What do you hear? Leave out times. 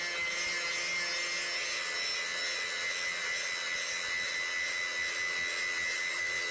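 A 1.7 kW angle grinder with a 125 mm Norton Quantum 3 grinding disc grinds mill scale and paint off a steel plate, a loud, steady, harsh grinding with a high whine.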